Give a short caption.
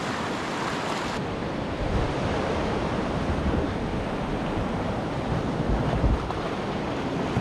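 Fast whitewater rushing and splashing around a kayak in a steep creek rapid, with wind buffeting the action-camera microphone.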